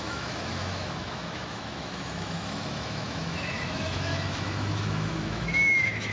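Intercity coach's diesel engine running as it pulls away and drives past close by, growing louder as it nears. A short high-pitched squeal near the end is the loudest sound.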